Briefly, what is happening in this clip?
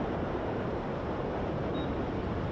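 Steady, deep rushing roar of the Fissure 8 lava fountain, swelling and easing slightly without a break.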